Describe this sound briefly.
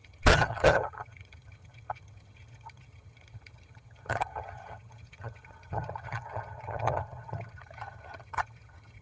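Band-powered speargun firing underwater.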